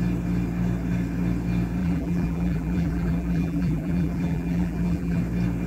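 Steady low hum made of a few constant pitches, with no change or break.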